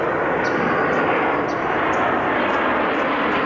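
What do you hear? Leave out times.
Two B-1B Lancer bombers flying over, a long, loud jet roar from their four turbofan engines, with a slowly sweeping hollow tone as they pass.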